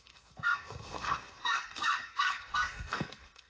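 Turkey calling: a series of about six short notes, roughly a third to half a second apart.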